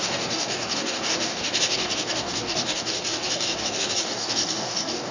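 White washed sand poured from a plastic cup into a tall tube of water: a fine, dense hiss of grains hitting the water, fading gradually toward the end.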